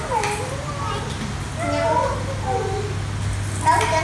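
Young children's high-pitched voices calling out and squealing in short gliding snatches, over a steady low hum.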